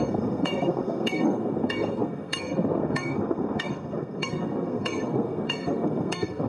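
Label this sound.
train horn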